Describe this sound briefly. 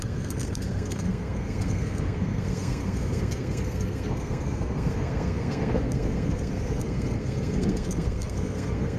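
Steady rumble inside an Electrostar electric multiple-unit train running at speed, the wheels and running gear droning evenly, with a few short sharp clicks.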